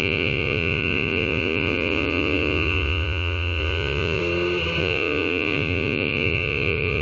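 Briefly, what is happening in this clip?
YCF 125cc four-stroke single-cylinder pit bike engine at full race pace, revs climbing and dropping again and again as it accelerates, shifts and slows for corners.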